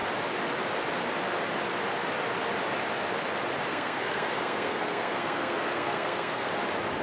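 Steady rush of river water flowing over stones. It gets louder and deeper about seven seconds in.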